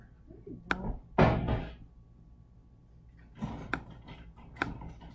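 Three sharp computer-mouse clicks, about a second in, near four seconds and just before five seconds, with a short burst of breathy noise soon after the first click.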